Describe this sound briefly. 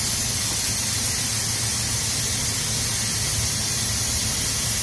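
Compressed-air suction gun hissing steadily as its tube sucks up leaked antifreeze pooled around the engine's thermostat housing.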